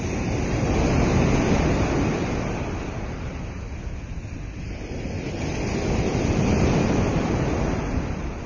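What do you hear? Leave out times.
Waves of a rough sea breaking on the shore.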